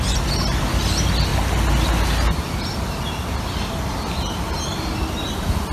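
Small birds chirping over a steady background hiss, with a low rumble that stops about two and a half seconds in.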